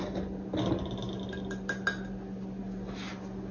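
Flour poured from a measuring cup into a metal flour sifter: a faint soft rustle with a few light taps, over a steady low hum.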